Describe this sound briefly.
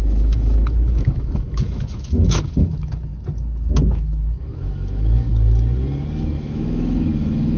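Car engine and road noise heard from inside the cabin while driving.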